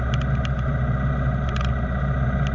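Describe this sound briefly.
Motorcycle engine running under way, with steady wind and road noise.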